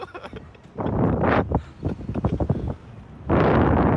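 Wind buffeting the on-ride camera's microphone as the Slingshot capsule swings and flips on its bungee cords, coming in several rushes, the loudest near the end.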